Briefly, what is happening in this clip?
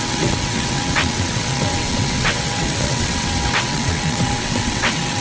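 FK Group Universal 8 automatic fabric cutter running while it cuts a stack of coated fabric.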